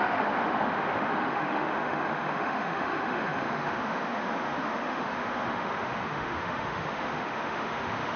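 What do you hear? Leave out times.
Bombardier CRJ900's twin rear-mounted turbofan engines giving a steady rushing jet noise as the airliner lands.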